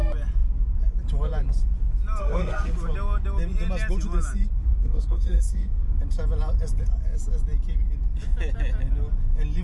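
Steady low rumble of a car's engine and tyres heard from inside the cabin while driving, with men's voices talking over it.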